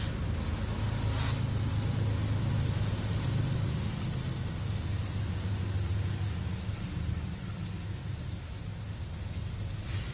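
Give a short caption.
Diesel-electric freight locomotives pulling away under power, a heavy low engine drone that grows louder as they draw near and pass.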